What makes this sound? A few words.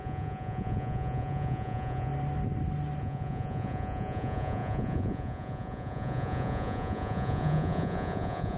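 snow groomer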